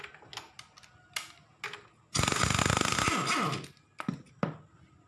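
Air impact wrench running in one burst of about a second and a half, about two seconds in, undoing the nut on a scooter's CVT clutch. Before it come the clinks and knocks of a socket and tools being handled, and a few more clicks follow.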